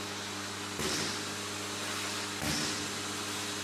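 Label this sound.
hum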